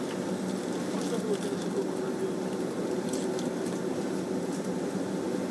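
Cabin noise of a Boeing 767-300ER taxiing: its jet engines running at taxi thrust as a steady drone with a level low hum.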